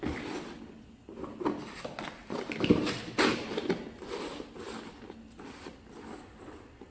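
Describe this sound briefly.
Tarot cards being gathered and dealt on a tabletop: quick papery slides and light taps as the cards are picked up, stacked and laid down face down in a row.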